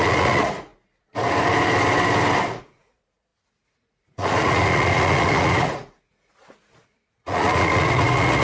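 Overlocker (serger) stitching in four short runs of one to two seconds each, stopping briefly between them. It is overcasting the freshly cut edge of a lace hem so that it won't fray.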